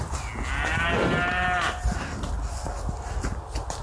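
A young cow in a following herd moos once, a single call about a second and a half long, starting about half a second in.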